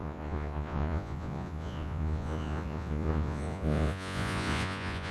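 Wind buffeting the microphone of a moving motorbike, over steady road and engine noise. About four seconds in, a large bus passing close alongside in the other direction brings a brief swell of noise.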